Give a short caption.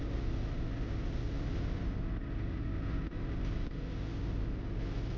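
A steady, loud mechanical rumble with a high, steady whine over it, from an engine or vehicle running.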